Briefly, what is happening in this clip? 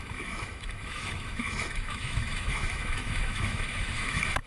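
Water sloshing and splashing around a sit-on-top kayak as it is paddled through choppy sea, with some wind on the microphone.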